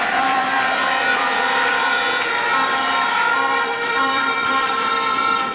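Horns blown together by the audience: a dense chord of many held tones that builds up just before and stops near the end.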